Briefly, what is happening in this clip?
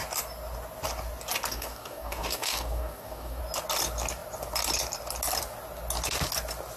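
Hands rummaging in a leather pen pouch: small, irregular clicks and rattles of pens and metal clips knocking together, with light rustling.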